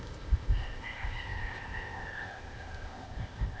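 A rooster crowing once: one long call, starting about a second in and slowly falling in pitch, over a steady low rumble.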